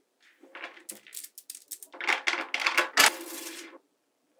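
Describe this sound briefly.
Small magnetic balls snapping together in sharp, irregular clicks as they are placed. There are several stretches of dense rattling as a cluster of balls is rolled and shaped between the fingers.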